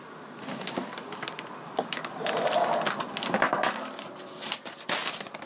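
Plastic packaging bag crinkling and rustling, with many sharp crackles and clicks, as it is slit open and a foam model tailplane is pulled out of it. The loudest crackles come a little before the middle and again about two-thirds of the way through.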